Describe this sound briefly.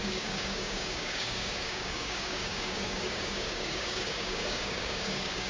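Water running steadily from a sink tap, an even hiss that starts suddenly and holds, with a faint hum under it.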